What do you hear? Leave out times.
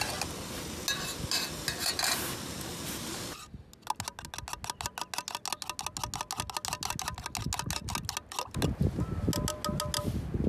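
A long metal spoon stirring soup in a metal camping mug.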